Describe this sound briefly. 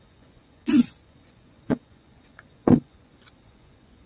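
Handling noises from a small motor and tube being worked on a table: scattered light taps, brief rubs and knocks.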